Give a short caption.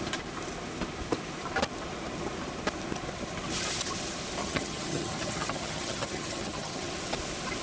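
Steady kitchen hum with scattered clicks and knocks of utensils on cookware.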